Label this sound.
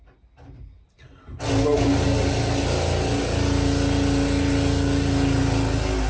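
engine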